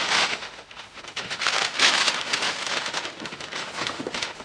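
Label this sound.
wrapping paper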